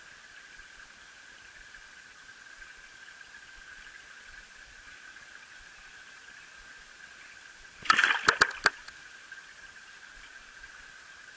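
Aquarium tank water sounds: a steady faint hiss with a steady high hum and scattered small ticks. A quick burst of sharp clicks and crackles comes about eight seconds in.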